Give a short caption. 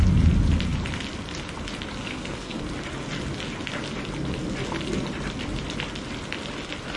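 Steady rain pattering.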